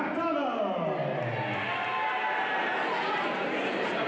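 A ring announcer's drawn-out call over the hall's PA system, one long note falling in pitch, followed by the crowd cheering and clapping.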